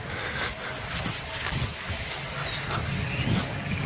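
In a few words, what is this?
engine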